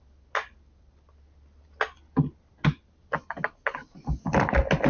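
Hard plastic clicks and knocks as the top cover of a Stihl MS500i chainsaw is handled and seated back over its air filter. A few single clicks come first, then a quicker run of clatter near the end.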